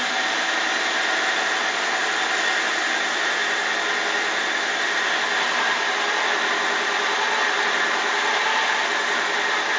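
Belt grinder running, with a 4140 tool-steel bottom fuller being ground against the abrasive belt: a steady, even hiss and whir that stops just before the end.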